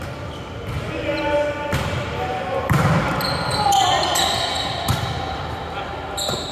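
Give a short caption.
Indoor volleyball play in a large, echoing gym: players' voices calling and chatting, with scattered sharp thuds of the ball being struck and hitting the hardwood floor.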